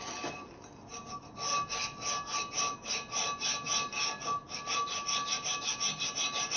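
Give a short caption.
Hand file scraping back and forth in the keyway slot of a steam-engine flywheel's hub, metal on metal.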